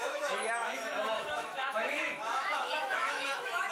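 Many people talking at once in a large hall: a steady babble of overlapping conversation with no single voice standing out.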